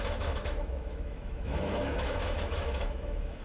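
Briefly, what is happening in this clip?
Mercedes S550's twin-turbo V8 with catless downpipes and a Stage 2 tune, idling and revved in a series of throttle blips, heard from the driver's seat with the windows down. Two longer revs come first.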